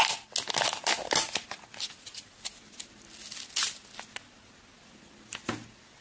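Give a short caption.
Kinder Joy egg's plastic foil wrapper being crinkled and peeled off by hand.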